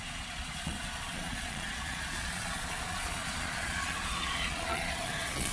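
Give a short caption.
Steam-hauled train approaching along the line, growing steadily louder as it nears.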